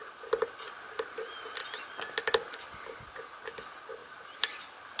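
Irregular small metallic clicks and scrapes of a hook pick working the spring-loaded pins inside an American 1100 series padlock's core.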